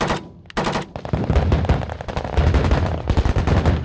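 Automatic gunfire: two short bursts, then from about a second in, long continuous rapid fire.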